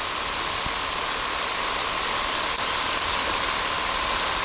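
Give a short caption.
River water running over a shallow riffle: a steady, even rushing hiss, with a thin, steady high tone over it.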